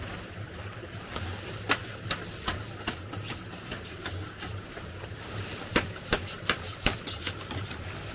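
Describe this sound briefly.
Irregular sharp knocks and clicks over a faint hiss.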